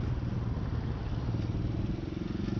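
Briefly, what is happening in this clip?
Small Tao Motor dirt bike engine running while being ridden.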